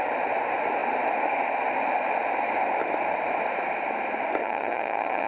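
Steady rushing noise of riding a bicycle: wind and rolling noise picked up by a camera mounted on the moving bike.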